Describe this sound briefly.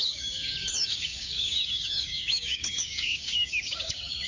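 Oriental magpie-robins singing, many birds at once: a dense, unbroken chorus of overlapping rapid whistles, chirps and trills.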